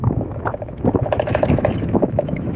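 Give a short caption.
Gravel bike ridden over bumpy grass and dirt: a continuous low rumble from the tyres, with the bike rattling and knocking unevenly over the bumps.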